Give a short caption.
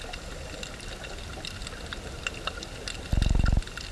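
Underwater ambience picked up by a submerged camera.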